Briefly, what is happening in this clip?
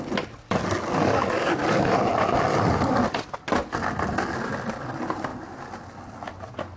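Skateboard wheels rolling over rough concrete, swelling and fading, with several sharp clacks of the board hitting the ground. The sound breaks off abruptly a few times where the clips change.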